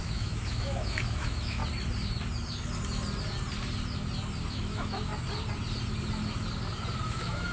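Backyard chickens clucking, with a rapid run of short high chirps through the first half and a steady high-pitched whine underneath.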